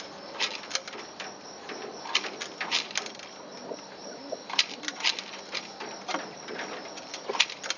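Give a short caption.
Domestic pigeon pecking seed: its beak makes irregular sharp taps and clicks against a plastic feeder cup and a concrete ledge, sometimes several pecks in quick succession, as it digs through a mung bean and ground corn mixture and seeds rattle.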